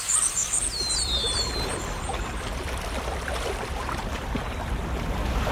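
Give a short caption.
Outdoor nature ambience.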